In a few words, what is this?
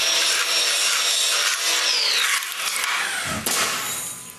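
saw, nail gun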